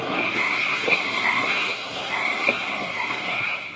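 A chorus of frogs calling steadily, fading out at the very end.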